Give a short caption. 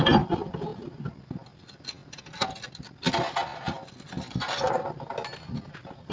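Irregular knocks, taps and clatter of a bent bamboo cage frame and metal tools being handled on a sheet-metal bench top.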